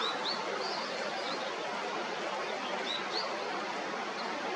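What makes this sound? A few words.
river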